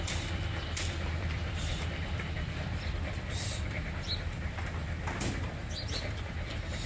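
Outdoor yard noise: a steady low rumble with scattered sharp knocks, and a couple of short bird chirps about halfway through.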